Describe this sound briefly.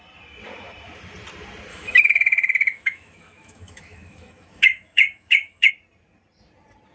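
Yellow-vented bulbul calling: short chirps in twos and threes and longer rattling notes at about the same pitch, repeated at irregular intervals. This is the female's call used to draw a male.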